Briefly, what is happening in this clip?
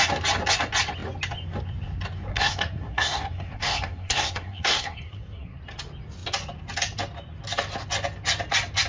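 Socket ratchet clicking in quick runs as a bolt at the mower's rear drive pulley is turned, with scattered knocks of tool on metal between.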